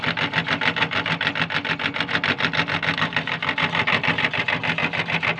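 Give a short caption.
Meat grinder running steadily while it crushes falsa berries and their seeds: a continuous machine whir with a fast, even rattle.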